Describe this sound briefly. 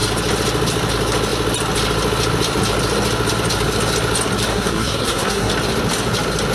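Fiat 880DTH tractor's diesel engine running steadily while powering a Gallignani 146 Special small square baler. The baler's mechanism clatters in a fast repeating rhythm over the engine.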